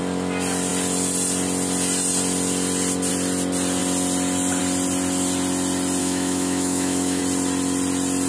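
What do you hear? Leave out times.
Compressed-air paint spray gun hissing as finish is sprayed onto wood, over a steady hum.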